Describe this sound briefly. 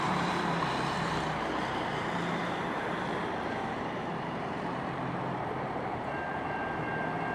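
EMD GP38-2 diesel locomotive, its non-turbocharged V16 running, rolling slowly with an auto-rack train over jointed curving track.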